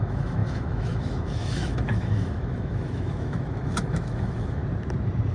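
Steady low rumble of a car's engine and road noise heard from inside the cabin, with a few light clicks and a sharp click about three and a half seconds in.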